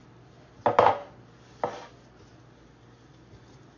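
Two knocks against a glass mixing bowl, about a second in and again just under a second later, the first the louder, as a gloved hand kneads mashed potato in it.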